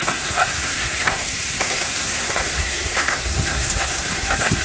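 Gold Fox trommel running: water jets hiss and splash over the gravel, with scattered clicks of rocks tumbling in the rotating drum.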